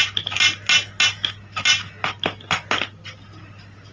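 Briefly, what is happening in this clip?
Wheel pizza cutter rolling and scraping through a baked pizza's crust and against the baking tray.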